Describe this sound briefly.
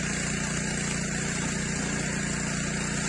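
Pressure washer running steadily, its motor humming under the hiss of the water jet spraying the paved floor.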